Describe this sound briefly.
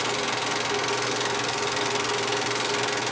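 8mm film projector running steadily, a constant mechanical whir with a steady hum.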